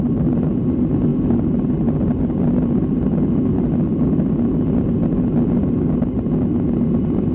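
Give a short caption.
Boeing 737-500's CFM56-3 jet engines heard inside the cabin over the wing: a steady loud drone with a low hum as the airliner moves onto and along the runway.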